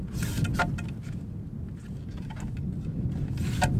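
Wind rumbling on the microphone, with a few sharp clicks (one about half a second in, another near the end) and brief rustles as a tripod is handled and set up.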